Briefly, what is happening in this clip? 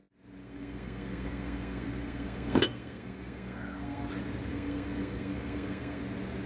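A steady low mechanical hum of some running machine.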